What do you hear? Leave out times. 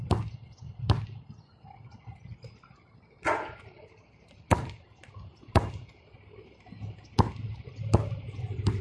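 A basketball bouncing on an outdoor hard court as it is shot, retrieved and dribbled.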